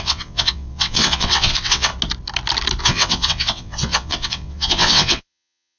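Computer keyboard typing: a quick, irregular run of key clicks that cuts off suddenly about five seconds in.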